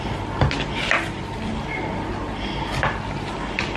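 A serving spoon knocking and scraping against a glass baking dish while scooping roast potatoes and chicken: four sharp clinks, the loudest about a second in.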